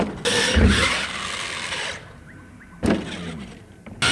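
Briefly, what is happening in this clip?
R/C monster truck driving hard on a dirt course, its motor whining up and down in pitch with the throttle over the hiss of the tyres on dirt. Several sharp thumps as it lands jumps.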